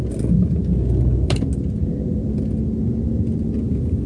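Low steady rumble of a car moving slowly, heard from inside the cabin, with a single sharp click about one and a half seconds in.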